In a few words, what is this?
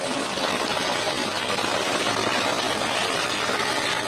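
food crushing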